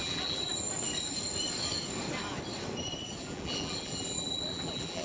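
Narrow-gauge sugar-cane railway train running along the track, heard from on board: a steady rumble from the wheels and carriage, with high thin wheel squeals that come and go.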